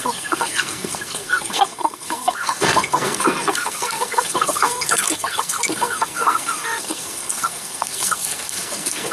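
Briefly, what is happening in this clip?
Chickens clucking as they feed, with scattered sharp clicks of beaks pecking at food in a plastic tray.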